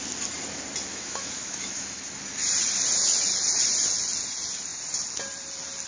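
Hot sunflower oil sizzling against a cast-iron kazan during seasoning. The sizzle jumps up sharply about two seconds in, holds, then slowly dies away.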